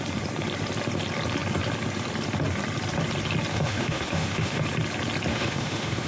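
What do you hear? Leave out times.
Chapli kebab patties shallow-frying in hot oil in a wok: a steady sizzle with occasional sharp clicks.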